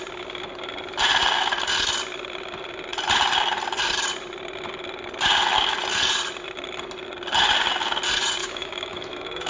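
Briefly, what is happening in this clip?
Automatic band saw blade sharpener's abrasive grinding wheel grinding the steel teeth of a sawmill band saw blade, one tooth at a time.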